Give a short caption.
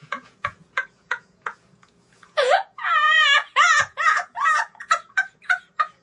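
A boy laughing hysterically.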